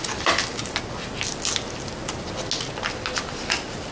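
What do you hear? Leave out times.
A sheet of origami paper handled and creased by fingers, giving scattered soft crinkles and crisp clicks, in clusters with short pauses between.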